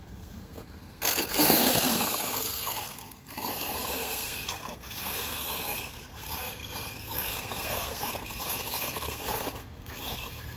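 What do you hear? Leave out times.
Brushless-powered RC monster truck driving hard over gravel and dirt: its motor and drivetrain whir while the tyres scrape and throw stones.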